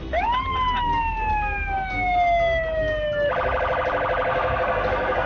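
Police car siren: one long wail that climbs quickly, then slides slowly down for about three seconds, then switches to a rapid warbling yelp that stops just before the end.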